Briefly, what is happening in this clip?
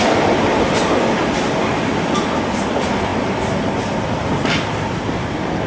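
Steady running noise of an ER2K electric multiple unit heard from inside the passenger carriage: the rumble of wheels on rail, with occasional knocks.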